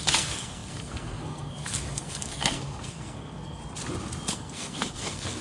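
Leafy branches rustling and swishing as they are grabbed and pushed around by hand up in a tree, with a few sharp crackles at irregular moments.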